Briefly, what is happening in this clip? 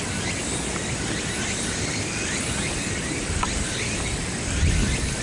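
Outdoor ambience.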